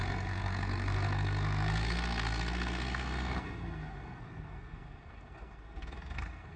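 John Deere tractor engine running hard under load while pulling a truck mired in mud, then easing off about halfway through. A few short knocks come near the end.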